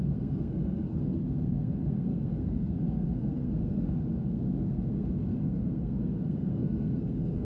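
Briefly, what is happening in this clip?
Steady cabin noise of a Boeing 737-800 taxiing on the ground, its CFM56-7B turbofan engines at idle, heard from a window seat beside the engine. It is an even, low drone with no change in pitch or level.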